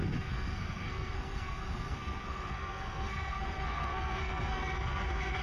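Canadian Pacific diesel locomotive approaching at the head of a freight train: a steady low engine rumble that grows louder toward the end.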